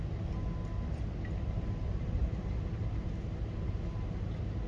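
New cog-railway locomotive running, a steady low rumble with a faint steady high whine above it.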